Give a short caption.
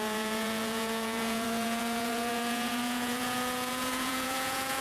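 Liberty Walk Lamborghini Aventador's V12 being blipped repeatedly, rising and falling in pitch, with sharp cracks among the revs.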